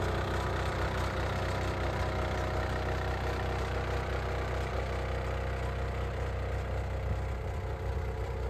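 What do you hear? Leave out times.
Mustang 2066 skid steer's Cummins diesel engine idling steadily.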